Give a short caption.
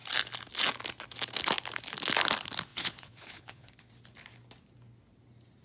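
Foil wrapper of a baseball card pack crinkling and being torn open.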